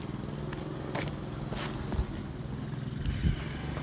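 1970 Dodge Challenger R/T's 440 big-block V8 idling steadily through Dynomax Ultra Flo mufflers. Two short thumps sound about two and three and a half seconds in.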